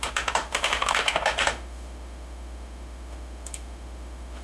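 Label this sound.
keyboard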